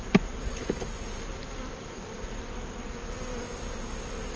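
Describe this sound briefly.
Honey bee colony buzzing steadily in an open hive, a roar that the beekeeper takes for a sign the colony is queenless. Occasional sharp clicks and knocks as the wooden frames are handled.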